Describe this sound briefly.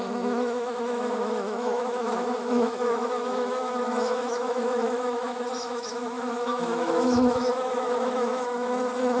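Wasp buzzing in flight close by: a steady wingbeat hum that wavers slightly in pitch and loudness as it hovers and circles.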